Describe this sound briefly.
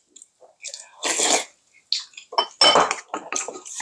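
Spoons and chopsticks clinking against bowls and dishes during a meal: several sharp clinks scattered through, with sipping and chewing sounds between them.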